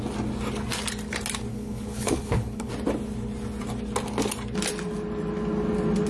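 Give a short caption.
Groceries being unpacked from a canvas tote bag: the bag and produce bags rustle, and items knock and clatter as they are handled and set down.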